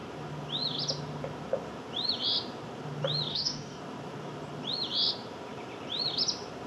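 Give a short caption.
A bird chirping.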